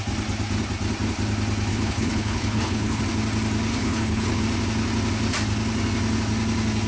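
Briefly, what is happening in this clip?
2002 Aprilia RSV Mille's 998 cc V-twin running steadily.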